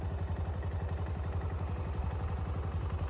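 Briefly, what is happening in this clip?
Stock Yamaha SR400 air-cooled single-cylinder four-stroke engine idling steadily through its standard exhaust, with an even, low thumping beat.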